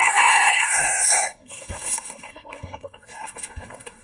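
Rooster crowing once, loud and close, for about a second and a half, followed by quieter clucking.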